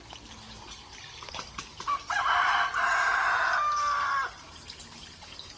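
A rooster crowing once: a harsh call of about two seconds, starting about one and a half seconds in and ending on a held, slightly falling note.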